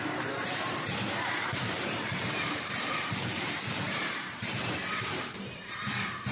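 Repeated dull thumps, roughly two a second and somewhat irregular, with voices underneath.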